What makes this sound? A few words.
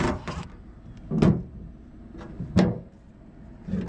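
metal knocking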